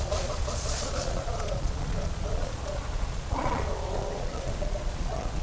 Hayashi, Ritto City, Shiga Prefecture, Japan - Great Cormorants Nesting
Great cormorant colony along a river in rural Japan. Recording ends at 13:00 as a distant factory siren announces the end of lunch break. Recorded with EM172 stereo mics attached to a large tree, Sony ECM M10 recorder.